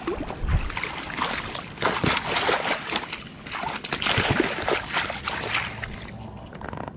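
Water splashing and sloshing as a hooked rainbow trout thrashes at the surface and is scooped into a landing net, in irregular bursts that die down near the end.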